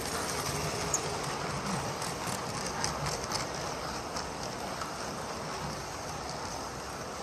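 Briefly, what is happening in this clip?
Gauge 1 model freight train of covered goods wagons rolling past close by.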